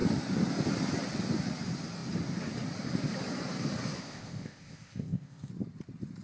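Wind rushing and buffeting the microphone, dying down about five seconds in.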